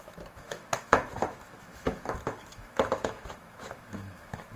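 Plastic collapsible chopping board with rubberized folding sides being handled and pulled open into a basin: a series of light clicks and knocks, the loudest about a second in and again around three seconds.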